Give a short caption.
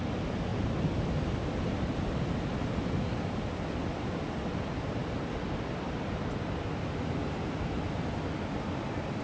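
Ocean surf breaking on a sand beach: a steady rushing noise, heaviest low down, with some wind on the microphone.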